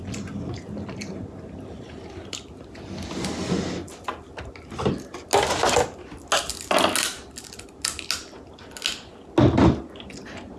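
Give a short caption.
Close-up eating of crab clusters: chewing, with irregular sharp clicks and crackles as crab shell is broken and picked apart.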